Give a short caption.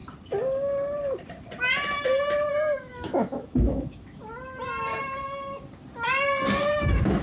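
House cats meowing for food.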